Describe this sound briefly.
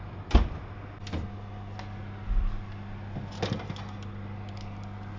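Metal baking tray sliding onto an oven rack with a scraping clatter.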